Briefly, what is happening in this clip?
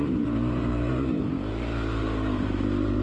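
Dirt bike engine being ridden hard, revving up and down again and again as the throttle opens and closes.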